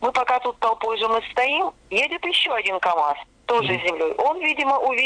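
A woman talking steadily over a telephone line, her voice thin and narrowed by the phone.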